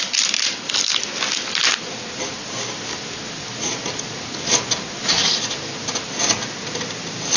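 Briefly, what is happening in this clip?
A kitchen knife working on a bamboo cutting board: scraping along a split vanilla pod.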